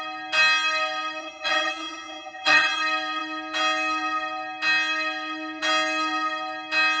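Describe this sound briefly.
Swinging church bells start to ring.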